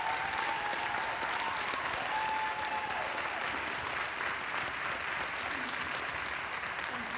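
Audience applauding loudly and steadily after a line in a speech.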